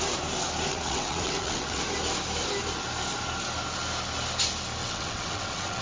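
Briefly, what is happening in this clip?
Kubota DC-95GM combine harvester's diesel engine running steadily at idle, a low even drone.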